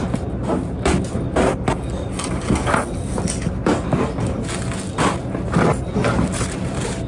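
Soft baby toys with plastic rings and clips being handled, hung on a board and dropped onto a tile floor: irregular clicks and knocks, with a few sharper ones.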